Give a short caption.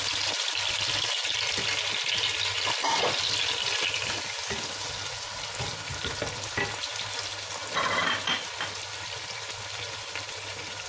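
Chopped tomatoes sizzling with onions and garlic in hot oil in a pot as they are stirred with a wooden spoon.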